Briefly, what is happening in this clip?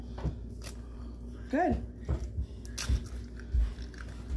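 An egg being tapped and cracked open over a mixing bowl: a run of short taps and cracks of the shell.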